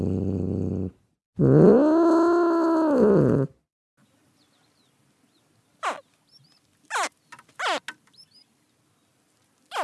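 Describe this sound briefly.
An animal calling.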